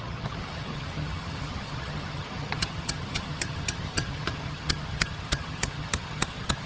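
Repeated hammering blows, evenly spaced at about three a second, starting about two and a half seconds in, over a steady background hiss.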